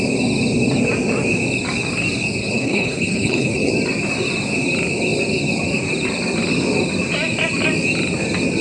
江山樂活, 埔里鎮桃米里 - frog and Aircraft
All kinds of frog sounds, Aircraft flying through
Zoom H2n MS+XY
Puli Township, 華龍巷164號, 19 April